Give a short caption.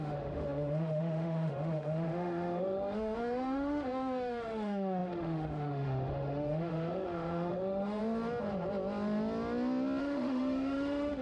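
Osella PA2000 2-litre sports-prototype racing engine at full race pace, heard from the cockpit. The engine pitch climbs and drops again and again as it accelerates, changes gear and slows for the bends.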